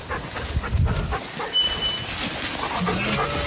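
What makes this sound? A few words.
sheep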